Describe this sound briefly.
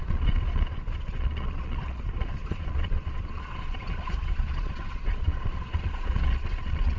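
A boat's engine idling steadily, with a continuous low rumble that rises and falls and a constant thin hum above it, under wind and water noise.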